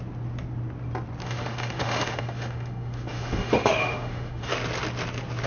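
Crumpled newspaper packing rustling as glassware is handled, with scattered clicks. About four seconds in comes a sharp glass clink with a brief ring.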